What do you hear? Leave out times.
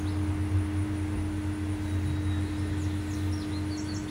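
A steady low hum with birds chirping faintly.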